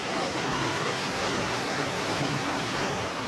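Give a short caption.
Steady rush of breaking waves and choppy water in a rough ocean inlet, with a low hum underneath that comes and goes.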